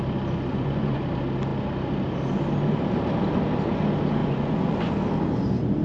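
Isuzu four-wheel drive towing a caravan at low speed on a dirt track: a steady engine hum under a constant wash of tyre and road noise.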